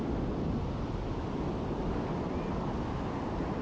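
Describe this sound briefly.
Ocean surf breaking and washing up the sand, a loud rushing that swells and eases as each wave comes in, with wind buffeting the microphone.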